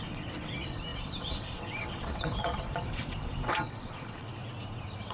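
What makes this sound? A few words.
boat knocks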